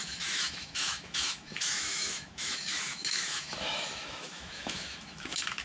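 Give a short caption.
Aerosol can of clear lacquer spraying in a series of short hissing bursts, laying down a thin tack coat.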